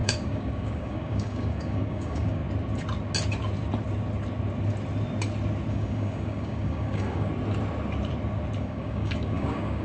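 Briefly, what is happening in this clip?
Chopsticks clicking and tapping against a bowl as they stir a bowl of noodles, with wet squishing of the noodles, over a steady low hum.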